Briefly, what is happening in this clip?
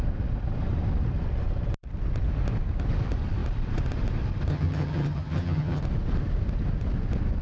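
Rumble of a vehicle moving along a road with heavy wind buffeting on the microphone and constant crackling pops.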